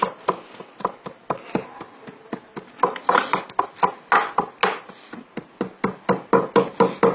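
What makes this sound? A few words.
mortar and pestle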